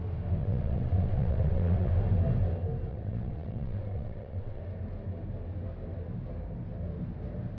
Museum of Contemporary Art, Taipei - in the Museum
Walking in the inside of the Museum, Air conditioning sound
30 September, ~14:00